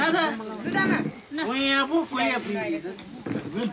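Several people's voices talking, heard over a steady high-pitched insect chirring.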